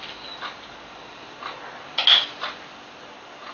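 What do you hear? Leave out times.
A metal spoon clinks and scrapes against a bowl as nut-and-raisin filling is spooned onto dough.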